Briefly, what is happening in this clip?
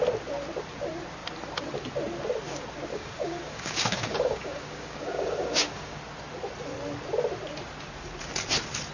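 Domestic pigeons cooing, faint low coos repeating throughout, with a couple of sharp clicks late on.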